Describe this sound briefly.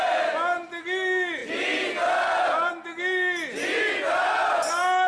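Sikh kirtan.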